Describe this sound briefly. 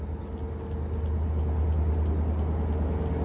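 InterCity 125 HST class 43 power car, with an MTU diesel engine, running in along the platform.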